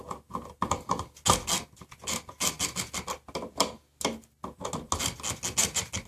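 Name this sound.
power driver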